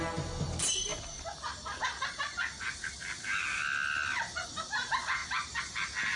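A shrill voice screaming in a quick string of short cries, with one longer high scream about halfway through; a sharp, loud hit about a second in.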